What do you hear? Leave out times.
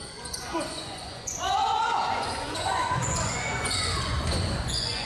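Basketball game sounds echoing in a gym: the ball bouncing on the floor in repeated thuds, short high sneaker squeaks, and players' voices calling out.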